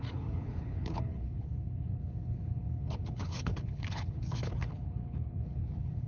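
Plastic baby-food pouches crinkling and knocking against cardboard display trays as a hand sorts through them. A run of short crackles, thickest midway, over a steady low rumble.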